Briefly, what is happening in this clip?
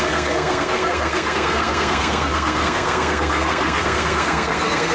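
Steam locomotive hissing steam.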